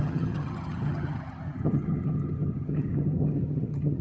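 Wind buffeting the microphone, an irregular loud rumble, with a few faint footstep clicks on a concrete sidewalk during a dog walk.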